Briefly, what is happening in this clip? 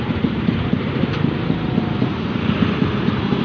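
Motorcycle engine running with surrounding road traffic, heard from a moving motorcycle.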